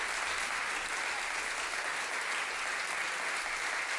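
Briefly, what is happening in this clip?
Concert audience applauding.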